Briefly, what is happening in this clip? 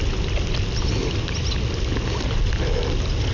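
Rain falling on the lake and the bank, a steady patter with faint scattered drop ticks, over a low rumble.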